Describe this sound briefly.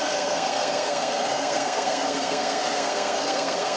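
A backyard melting furnace's burner running steadily, a continuous loud rush of flame and air that does not change.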